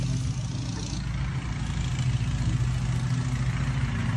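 An engine running at a steady idle, a constant low hum with no change in speed.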